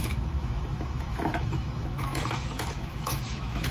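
Scattered light clicks and taps of paper and cards being handled on a desktop, about six in all, over a low steady hum.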